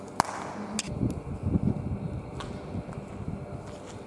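Footsteps and movement noise of people walking across a gritty concrete floor, with a few sharp clicks near the start and a rough, uneven rumble of steps and handling in the middle.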